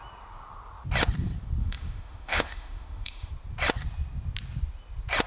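L1A1 SLR-style airsoft electric rifle (AEG) firing single shots: seven sharp cracks about two-thirds of a second apart, starting about a second in, some louder than others.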